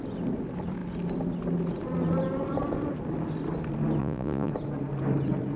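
E-bike motor whining, its hum drifting up and down in pitch, over a steady patter of clicks and rattles from the tyres and bike frame on a bumpy dirt trail.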